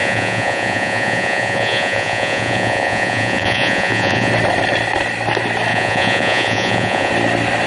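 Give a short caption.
A boat's engine running steadily under way: an even low drone with a faint steady higher whine.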